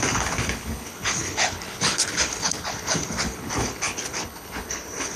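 Small dog panting as it rubs and rolls itself dry on couch blankets, its fur scuffling against the fabric in short bursts. A single sharp click a little under two and a half seconds in.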